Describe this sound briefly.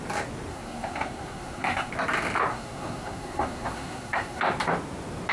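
Small irregular clicks and taps of hands handling the plastic headlight housing and front fender of a children's quad while the new headlight is fitted.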